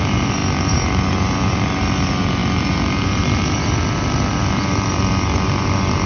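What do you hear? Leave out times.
Brush cutter engine running steadily, its pitch wavering slightly, with a few short sharp ticks.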